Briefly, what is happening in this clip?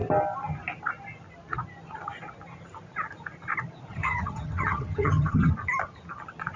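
Baby monkey suckling on a milk bottle's teat: faint, irregular smacking and clicking.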